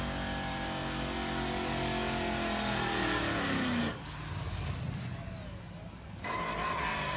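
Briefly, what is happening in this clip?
Car engines revving hard at high rpm during burnouts, over a steady hiss of spinning tyres. The first engine note holds high.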